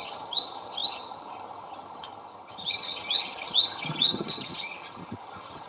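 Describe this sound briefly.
Japanese tit singing: trains of a quick, repeated high two-note phrase, several series in a row. Before these, a slower series of about seven lower notes is heard.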